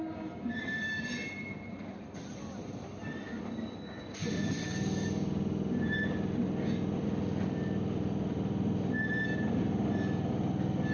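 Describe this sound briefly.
Indian Railways passenger train running with a steady rumble.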